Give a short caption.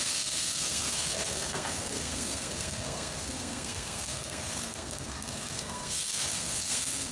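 Wagyu steak sizzling on a hot steel teppanyaki griddle.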